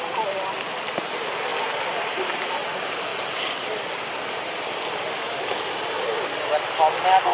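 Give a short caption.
Steady forest background hiss.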